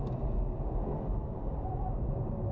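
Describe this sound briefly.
V8 performance sedan engine at full throttle on a race track.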